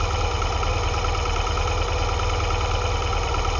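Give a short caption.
BMW R 1200 GS air/oil-cooled boxer-twin engine running steadily as the motorcycle rolls along at low speed, heard close up from the bike, with a heavy low rumble.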